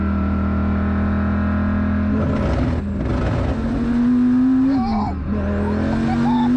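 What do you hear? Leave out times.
Dodge Viper's V10 engine, tuned to about 1500 hp, heard from inside the cabin while pulling hard.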